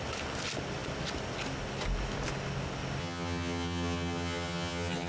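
Scattered footstep taps on a walk and steps, then, about four and a half seconds in, a quick run of clicks and rattles as a front-door lever handle is jiggled against its lock. A steady low hum runs underneath.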